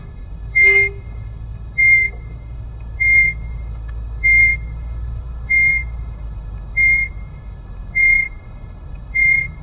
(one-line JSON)
{"title": "Lithuania, Sudeikiai, pontoon footbridge", "date": "2012-07-31 13:40:00", "description": "swinging-singing pontoon footbridge", "latitude": "55.58", "longitude": "25.71", "altitude": "141", "timezone": "Europe/Vilnius"}